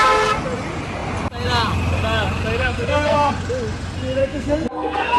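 A vehicle horn toots steadily for about a second, followed by a voice in rising-and-falling phrases over a low hum.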